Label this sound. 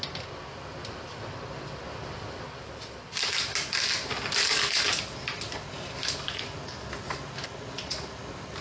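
plastic packaging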